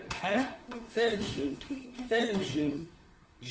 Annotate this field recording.
Some children and teacher learning arab language in the Ampère school.